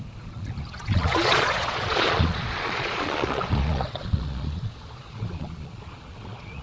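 Shallow sea water washing over sand at the water's edge. A small wave rushes in with a hiss about a second in and fades over the next couple of seconds, while wind buffets the microphone in low rumbles.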